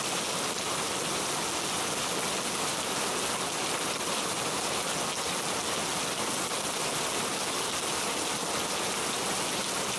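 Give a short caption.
Steady rain falling, an even hiss with fine scattered ticks of individual drops and a few slightly louder drops now and then.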